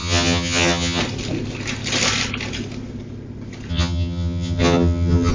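Clear plastic bag of snack food crinkling and rustling as a hand rummages in it. A louder sudden thump with a low boom comes near the end.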